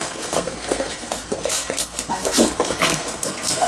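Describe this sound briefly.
Chinese Crested puppies at play, giving a few short whimpers and yips over many small scuffles and clicks.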